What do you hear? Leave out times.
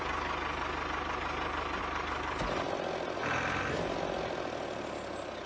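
A tractor engine running steadily. It cuts out abruptly a few times.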